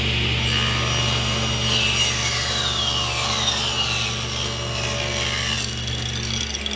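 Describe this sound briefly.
Table saw running and ripping a wooden board to width.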